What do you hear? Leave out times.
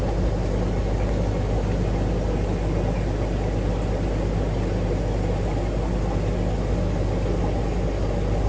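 Steady low mechanical hum and rumble of fishroom equipment, unchanging throughout.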